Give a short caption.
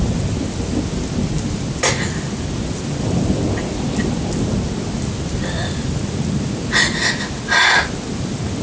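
Thunderstorm.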